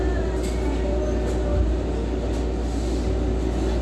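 Steady mechanical rumble with a constant low hum, from machinery running. There is one short low knock just under two seconds in.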